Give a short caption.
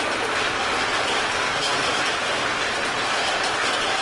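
Steady street noise with passing traffic.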